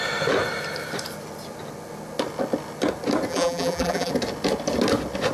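Light, irregular clicks and taps of fingers handling a small circuit board and pushing pin leads into its screw terminal blocks. The clicks come thicker in the second half.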